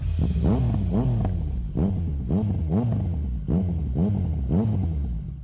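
Motorcycle engine revved in about eight quick throttle blips, each one a short rise and fall in pitch. Near the end it settles to a steady idle.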